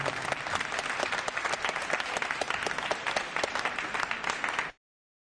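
Audience applauding, a dense patter of many hands clapping, which cuts off abruptly about five seconds in.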